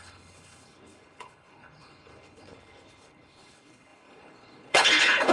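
Light clicks of a stuck part being worked loose from the timing-chain front of a BMW M44 engine, then about five seconds in a loud clattering burst of about a second as the part drops down into the engine's oil.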